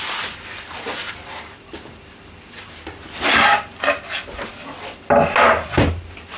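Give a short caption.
Plywood panel being hand-sanded with sandpaper.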